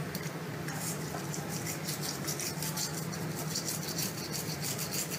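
Toothbrush bristles scrubbing and clicking on a Maltese puppy's teeth as it chews at the brush: a run of faint, quick scratchy ticks over a low steady hum.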